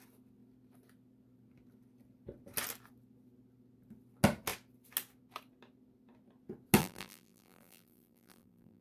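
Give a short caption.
Laser-cut plywood parts snapping out of their sheet: sharp cracks at irregular intervals, some in quick pairs, over a faint steady hum.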